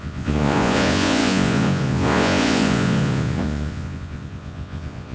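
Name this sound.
motorcycle engine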